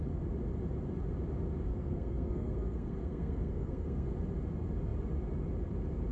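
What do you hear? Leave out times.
Inside the cabin of an Airbus A319-111 during the takeoff roll: its CFM56 engines at takeoff thrust and the runway rumble make a steady, loud, deep rumble.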